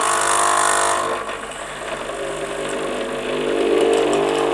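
Expressi Wave capsule machine's pump humming steadily as the machine is run to rinse it, dipping slightly about one and a half seconds in and then picking up again.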